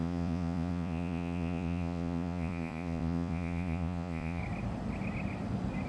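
Steady low rumble of distant traffic. Over it comes a series of short, high, rapid chirps, starting about half a second in and repeating about once a second.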